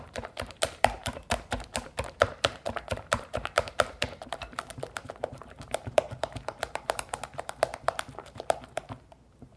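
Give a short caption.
Wire whisk beating a thick cream cheese and cream mixture in a glass bowl.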